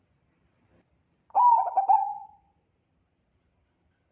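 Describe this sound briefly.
Zebra dove (perkutut) cooing.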